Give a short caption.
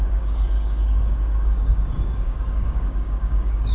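Low rumble of wind on the microphone, with a few short bird chirps, while a TransPennine Express Class 185 diesel multiple unit approaches in the distance and the sound slowly builds.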